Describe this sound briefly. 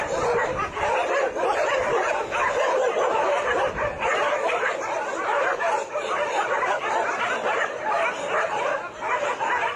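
A pack of shelter dogs barking all at once in a continuous, overlapping chorus, with no let-up.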